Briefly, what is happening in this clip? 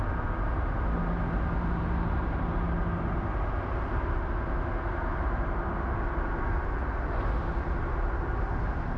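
Steady engine and road noise of a vehicle driving along a road, its low hum stepping up and down in pitch several times.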